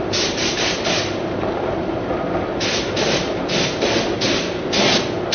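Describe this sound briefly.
Paint spraying onto the dozer blade in short hissing bursts, about six in a row with pauses between.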